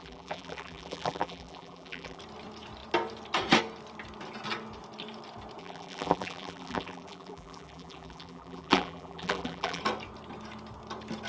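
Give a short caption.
Hot oil bubbling and sizzling in a Cajun deep fryer while kingfish balls fry. Wire fry baskets clank and knock against the metal fryer a dozen or so times as a basket is lifted out, emptied onto a tray and hung back to drain.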